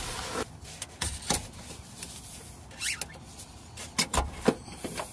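Light plastic clicks and rubbing as a 2009 Chevy Cobalt's EVAP canister vent valve is twisted a half turn to unlock and worked loose from the charcoal canister by hand. The clicks come scattered, several close together in the second half.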